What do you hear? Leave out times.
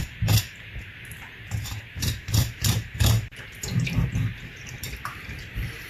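Kitchen knife scraping and tapping irregularly against a gutted largescale blackfish on a wooden cutting board: a quick run of sharp clicks and scrapes.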